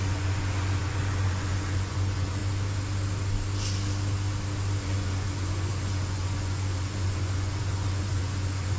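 Steady electric machine hum with an even hiss running under it. A brief, higher hiss comes about three and a half seconds in.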